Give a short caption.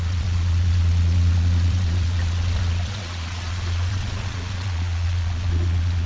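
Muddy creek water running steadily over rock ledges.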